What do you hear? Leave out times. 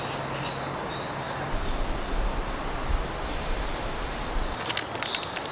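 Outdoor ambience.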